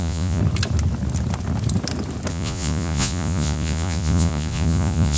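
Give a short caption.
Wood fire burning in a fireplace: a steady low rumble of flames with scattered sharp crackles and pops from the burning wood.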